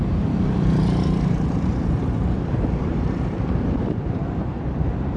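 A car's engine and road noise heard from inside the moving car, a steady low hum that swells briefly about half a second in.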